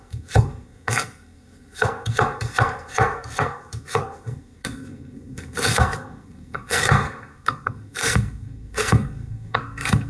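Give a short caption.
A chef's knife cutting a carrot on a wooden cutting board: irregular sharp knocks of the blade hitting the board, some single and some in quick runs of several strokes.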